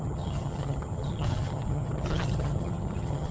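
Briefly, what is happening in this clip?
Woodland insect chorus: a steady high-pitched drone.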